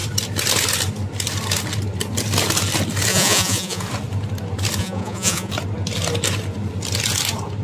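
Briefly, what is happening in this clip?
Plastic packets of frozen food crinkling and rustling as they are picked up and shifted about in a chest freezer, in irregular bursts over a steady low hum.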